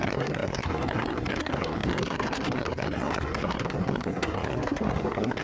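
Wind buffeting the phone's microphone: a loud, steady rushing noise broken by many small crackles.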